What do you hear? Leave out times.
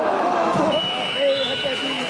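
Live game sound of basketball: the ball bouncing on the court amid players' and spectators' voices, echoing in a large sports hall.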